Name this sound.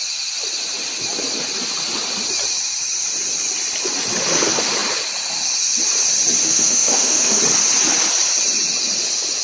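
grass rustling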